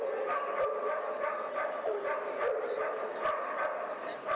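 A dog barking repeatedly, with sharp barks about three a second.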